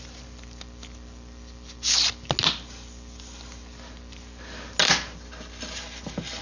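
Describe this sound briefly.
Starrett steel rule handled on a bench: a few sharp clicks and knocks as it is laid down and picked up, with soft rustling between.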